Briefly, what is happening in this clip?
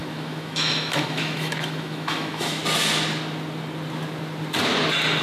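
Working noise of a slaughterhouse processing line: scattered metal knocks and clatter from stainless hooks, stands and bins over a steady machinery hum.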